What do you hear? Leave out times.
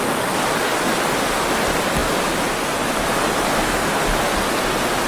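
Flash-flood runoff rushing down a creek channel, a steady, loud rush of water, swollen by about half an inch of rain falling in 15–20 minutes.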